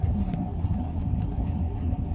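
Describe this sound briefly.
Felt-tip pen writing on a paper workbook page: faint short scratching strokes, over a steady low hum with a thin steady tone.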